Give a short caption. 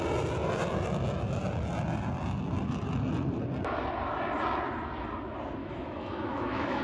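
Lockheed Martin F-22 Raptor's twin afterburning turbofans running at high power as the fighter passes low and manoeuvres. The jet noise is loud and continuous, with a whooshing tone that sweeps down and up as the aircraft passes.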